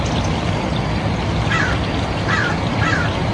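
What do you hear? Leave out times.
Steady trickling and splashing of water running into a garden pond.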